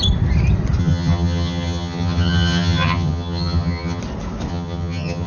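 Sulphur-crested cockatoo flapping its wings as it comes in to land, with low thumps in the first second or so. A few short, high bird chirps come now and then.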